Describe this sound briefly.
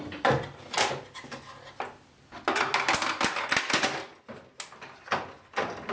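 Plastic housing of a household vacuum cleaner being pried apart and handled on a wooden workbench: a string of clicks and knocks of hard plastic parts, with a few longer stretches of rubbing and scraping.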